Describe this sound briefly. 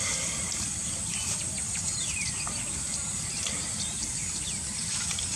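Outdoor background noise: a steady low rumble and a steady high hiss, with scattered faint clicks and a few short falling chirps.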